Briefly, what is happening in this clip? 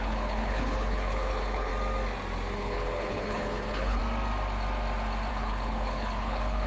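Grapple truck's diesel engine running steadily while its knuckle-boom loader works, the pitch dipping slightly a few times.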